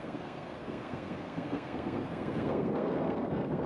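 Jet engines of a twin-engine airliner climbing out just after takeoff: a steady roar that swells a little in the second half, with wind buffeting the microphone.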